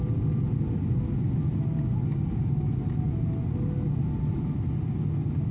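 Boeing 777-300ER cabin noise on final approach: a loud, steady low rumble from the GE90 engines and the airflow, with faint higher tones drifting in and out.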